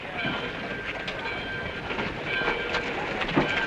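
Railway station sounds of a train standing at the platform: a steady noisy background with a few faint held tones and scattered short clanks and knocks.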